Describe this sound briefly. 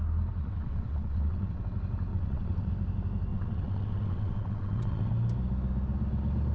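Scania R620's V8 diesel running through an open, straight-piped exhaust, its note rising and falling in steps several times. A few short clicks and a couple of brief hisses sit over the engine.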